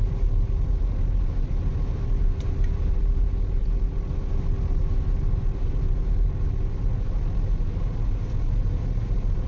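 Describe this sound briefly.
Car cabin noise at highway speed: a steady low rumble of tyres and wind.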